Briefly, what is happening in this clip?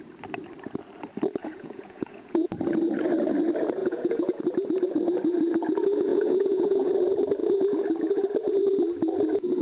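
Water churning and gurgling against an underwater camera's housing as it is carried through the sea while snorkeling.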